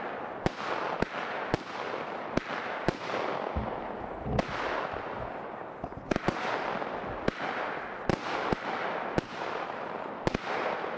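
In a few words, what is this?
firework cake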